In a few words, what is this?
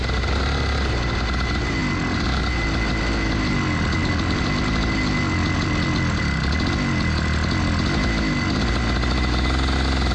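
kart engine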